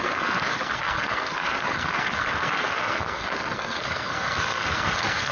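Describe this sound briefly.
Rescue helicopter hovering overhead during a winch hoist.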